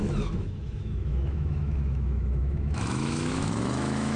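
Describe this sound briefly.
Twin-turbo LS V8 in a fourth-generation Camaro running and revving up and down, heard inside the caged cabin.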